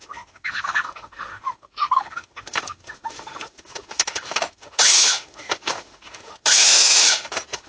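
A DeWalt sliding compound miter saw fired in two short, loud bursts cutting particle-board shelving, about five and seven seconds in, with boards knocking and clattering as they are handled between them.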